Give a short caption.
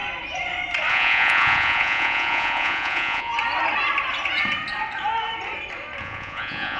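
A basketball dribbling on a hardwood gym floor, with players and spectators calling out in a gymnasium during play.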